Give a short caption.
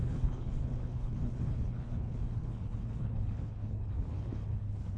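Kawasaki ZX-9R's inline-four engine pulling hard under acceleration.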